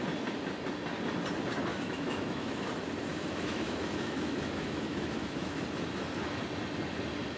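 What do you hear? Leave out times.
Freight train's cars rolling past close by, a steady, loud rumble of steel wheels on the rails. The passing cars are tank cars and flatcars loaded with lumber.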